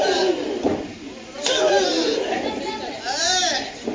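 Wrestling crowd voices in a hall: chatter and shouts, with one drawn-out rising-and-falling yell near the end. A short sharp knock comes about one and a half seconds in.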